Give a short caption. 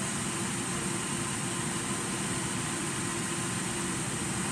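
Steady rumble and hum of a forced-air heating and cooling system running, blowing through a ceiling vent.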